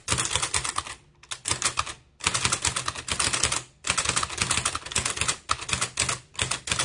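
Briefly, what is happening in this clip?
A 1914 Blickensderfer Aluminum Featherweight typewriter being typed on at speed: quick runs of key strokes as its single type cylinder turns and strikes each letter.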